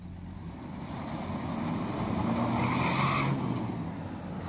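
Pickup truck engine revving under load as it tows a flatbed trailer up out of a ditch, swelling to a peak about three seconds in with a rush of noise, then easing off.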